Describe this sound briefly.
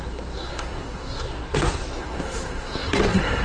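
A handful of sharp knocks and bangs, like doors or boxes being handled.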